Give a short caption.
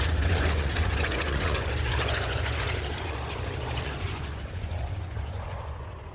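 North American B-25 Mitchell bomber's twin Wright R-2600 radial engines droning on a low flyby.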